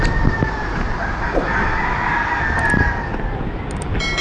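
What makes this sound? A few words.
rooster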